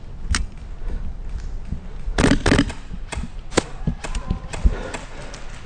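Airsoft rifle firing single shots: sharp pops at irregular intervals, a close pair about two seconds in, with fainter clicks between.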